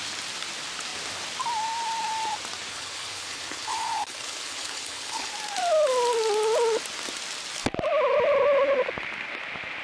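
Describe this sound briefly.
Steady rain falling.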